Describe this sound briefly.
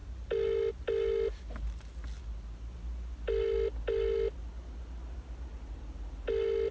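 British phone ringing tone heard through a mobile phone's loudspeaker.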